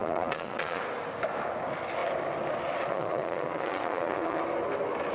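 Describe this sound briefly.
Skateboard wheels rolling steadily on the smooth concrete floor of a covered car park, broken by a few sharp clacks of the board popping and landing tricks.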